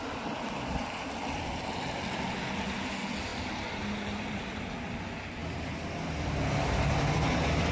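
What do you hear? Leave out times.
Road traffic on wet streets: cars passing.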